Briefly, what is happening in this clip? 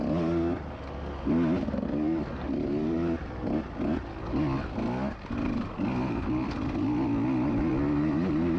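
Husqvarna TE150 two-stroke enduro bike engine revving up and down continuously under riding, the pitch rising and falling with every throttle change and the sound dropping briefly each time the throttle is shut.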